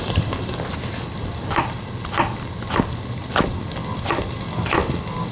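A chef's knife chopping a white onion on a wooden butcher block: sharp knocks about every half second, starting about two seconds in. Under them, onions and garlic sizzle faintly as they fry in oil in the pot.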